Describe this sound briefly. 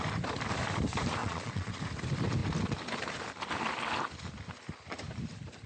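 Mountain bike descending a rocky, loose-stone trail: tyres rolling and crunching over gravel and rocks with a constant clatter of small knocks from the bike.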